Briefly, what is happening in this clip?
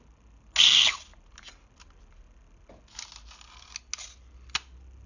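Horizon 202 swing-lens panoramic camera mechanism being worked by hand.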